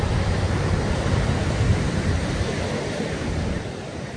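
Surf breaking and washing up a sandy beach, a steady rush of noise, with wind rumbling on the microphone. The sound eases a little about four seconds in.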